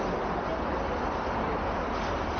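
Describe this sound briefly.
Busy city street ambience.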